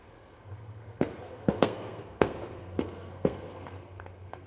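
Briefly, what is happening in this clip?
Aerial fireworks display.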